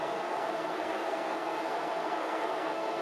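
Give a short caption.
ICE high-speed train's electric power car standing with its equipment running: a steady hum with a held mid-pitched tone, unchanging throughout.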